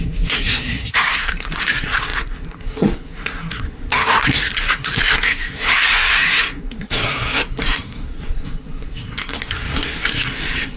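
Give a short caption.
Plastic shelf liner sheet crinkling and rustling in irregular bursts as it is unrolled and handled.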